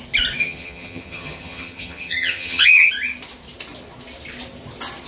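Cockatiel calling: one short chirp about half a second in, then a quick run of rising and falling chirps near the middle, the last of them the loudest, over a faint steady hum.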